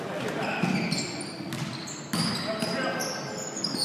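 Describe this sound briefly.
Basketball game on a hardwood gym floor: a basketball bouncing as it is dribbled.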